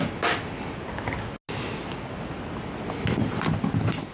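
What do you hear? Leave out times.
Small clicks, snips and scrapes of hand tools and plastic lamp parts being handled at close range, in two clusters.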